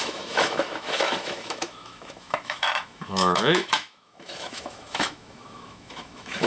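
Hands handling a cardboard game box and a plastic game unit on a wooden table: cardboard scraping and sliding with plastic clicks and light knocks. The sound cuts off abruptly about three and a half seconds in, then the handling noises resume.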